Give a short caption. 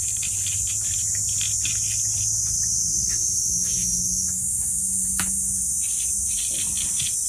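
A cat eating from a dish: many small, irregular chewing clicks over a steady high-pitched hiss.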